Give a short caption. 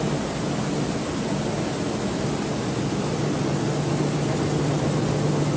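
Coffee bean cleaning machinery running: a steady, even hiss with a low hum underneath.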